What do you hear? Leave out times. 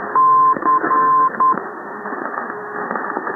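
Non-directional beacon received on a software-defined radio in AM mode: a tone keys the beacon's Morse-code identifier in short and long beeps.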